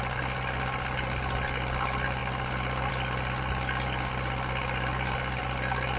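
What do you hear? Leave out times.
Zetor 7011 tractor's 3.6-litre four-cylinder diesel running at a steady speed while the tractor drives slowly, heard from the driver's seat beside the exhaust stack.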